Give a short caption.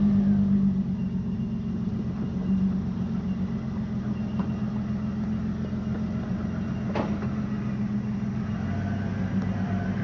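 Nissan Patrol 4WD's engine running at low revs as it crawls through a deep rut, growing louder as it climbs out and passes, with a few sharp knocks along the way.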